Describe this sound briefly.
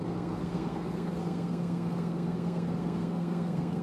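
Engine of a 1993 Mazda RX-7 swapped to a GM LS1 V8, heard from inside the cabin, running at steady moderate revs under road and wind noise.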